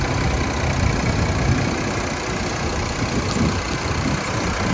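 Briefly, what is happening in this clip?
Mercedes-Benz GLK350's 3.5-litre V6 idling with the hood open.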